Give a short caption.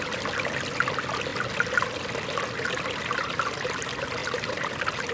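Shallow stream running over rocks: a steady rush of water, full of small trickles and splashes.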